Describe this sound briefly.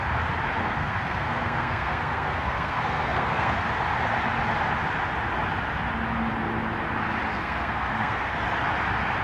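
Jet airliner engine noise.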